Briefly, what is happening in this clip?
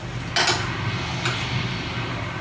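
Spoons clinking and scraping against plates and cooking pots as people eat. There are about half a dozen sharp clinks at irregular times.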